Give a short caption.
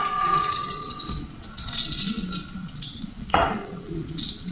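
Chicken balls deep-frying in a kadai of hot oil over a medium-to-high flame: the oil sizzles and crackles steadily, with a few sharp clicks.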